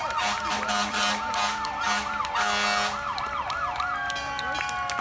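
Emergency vehicle siren sounding a fast yelp, rising and falling about three or four times a second. About four seconds in it stops, and the pitch glides down slowly.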